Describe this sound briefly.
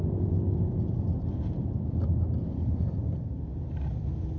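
Steady loud low rumble, with a few faint clicks as the perforated lid of a plastic bait jar is worked open and a mangrove tree crab is picked out.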